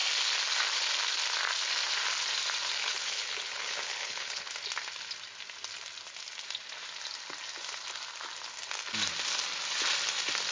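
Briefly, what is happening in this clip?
Chicken curry frying with a steady sizzle.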